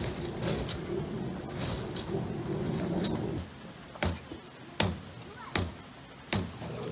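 A tent being pitched: the tent fabric is handled and rustles for a few seconds, then come four sharp knocks about three-quarters of a second apart.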